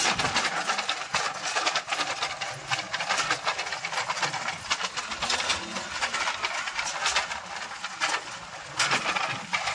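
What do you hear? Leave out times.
Bullock cart moving along a dirt track: a steady, dense rattle and clatter from the cart's iron-rimmed spoked wheels and wooden frame.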